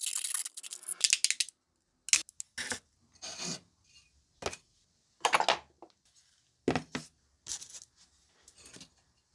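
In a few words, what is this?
masking tape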